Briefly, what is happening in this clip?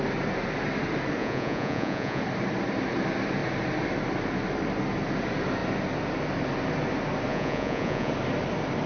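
Steady drone and rush of the passenger ferry Ciudad de Sóller under way: engine and machinery noise, even throughout.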